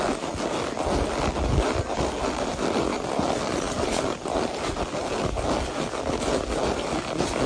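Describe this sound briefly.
A horse walking along a trail, with irregular hoof steps and steady rustling.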